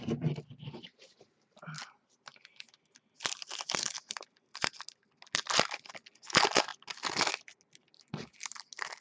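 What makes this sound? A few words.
foil wrapper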